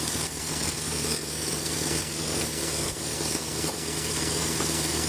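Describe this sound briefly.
Band sawmill machinery running idle, with no log in the cut: a steady, loud drone with a low hum.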